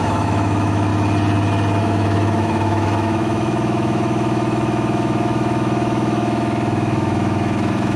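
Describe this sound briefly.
Electric kitchen blender's motor running steadily at speed, blending a pudding mixture.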